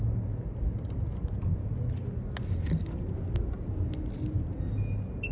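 Hands handling a phone replacement screen and its flex-cable tester board on a rubber repair mat: a few light clicks and taps over a steady low hum, with a few short high beeps near the end.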